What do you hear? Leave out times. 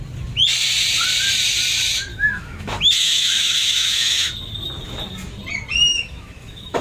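Black-winged kite calling.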